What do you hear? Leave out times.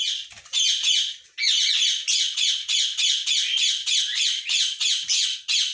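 Lovebirds calling: a long run of rapid, high-pitched squawking calls.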